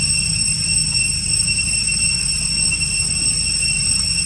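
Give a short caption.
Steady outdoor background: a constant high-pitched whine over a low, even rumble, with nothing sudden standing out.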